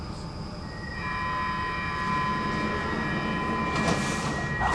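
Stockholm metro train running, heard from inside the car: a steady rumble, joined about a second in by a high squeal made of several steady tones, with a sharp clunk near the end.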